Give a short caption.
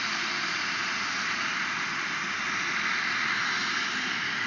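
Boeing 737 twin jet engines running at low taxi thrust: a steady jet roar with a high whine, growing louder as the airliner approaches and rolls past close by.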